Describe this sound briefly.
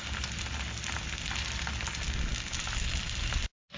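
Batter-coated perilla leaves sizzling and crackling steadily in hot oil in a frying pan.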